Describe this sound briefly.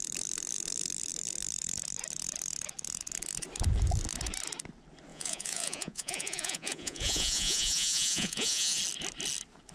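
Fly reel's ratchet clicking so fast it buzzes, in long runs broken by short pauses, as a strong hooked rainbow trout is played on the reel.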